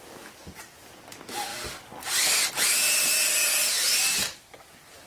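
Makita cordless drill boring a pilot hole into a pine board. It starts briefly about one and a half seconds in, then runs steadily for about two seconds before stopping.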